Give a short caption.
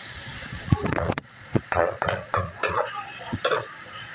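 Chicken pieces and tomatoes frying in a metal karahi, with a steady sizzle, while a slotted metal spoon stirs them in repeated scrapes and clinks against the pan.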